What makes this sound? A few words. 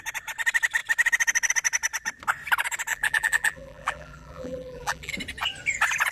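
laughingthrush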